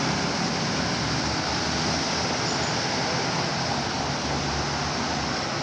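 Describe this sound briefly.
Diesel bus engine running, its pitch shifting as it pulls, under steady road and traffic noise.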